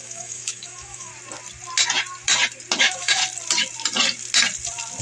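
Metal spatula stirring and scraping sliced onions around a wok in hot oil, with a light sizzle of the onions sautéing. The scraping strokes come in quick succession from about two seconds in.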